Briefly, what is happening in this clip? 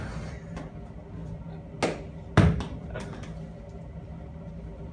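Sharp knocks and bangs.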